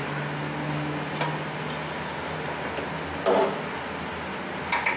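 Socket wrench on an O2 sensor socket snugging a new air-fuel ratio sensor into the exhaust: a few light clicks and one loud metallic clunk about three and a half seconds in, with a cluster of clicks near the end, over a steady low hum.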